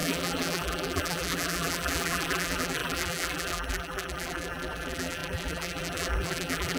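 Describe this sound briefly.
Sea waves washing onto a beach.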